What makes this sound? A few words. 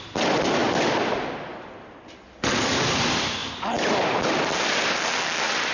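firework battery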